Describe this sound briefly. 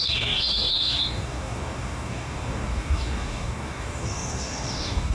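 A songbird singing faintly.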